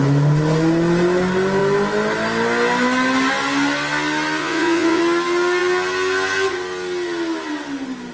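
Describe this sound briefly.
Honda CB650F's inline-four engine through a full Black Widow exhaust with stubby silencer, running on a roller dyno. It holds a steady speed.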